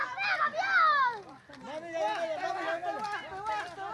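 Children and onlookers shouting and calling out, several voices overlapping, urging on the donkey riders, with one loud falling shout about half a second in.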